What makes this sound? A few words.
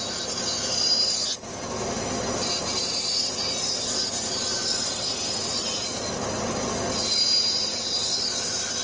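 bandsaw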